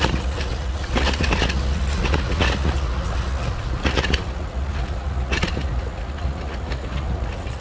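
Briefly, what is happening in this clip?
Wind buffeting the microphone and road noise while riding a bicycle, with frequent knocks and rattles from the ride.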